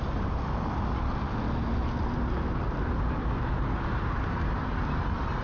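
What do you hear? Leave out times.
Steady noise of road traffic on a busy downtown city street, with cars going by.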